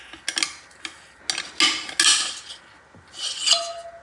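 Metal camera fixture plate of an underwater camera housing clicking and rubbing as it is pressed out of its locking mechanism and slid off its pins. Several sharp clicks, the two loudest about two seconds in.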